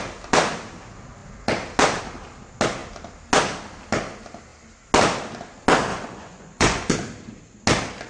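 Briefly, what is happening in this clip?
Benwell 'Kaleidoscope' 25-shot firework cake firing.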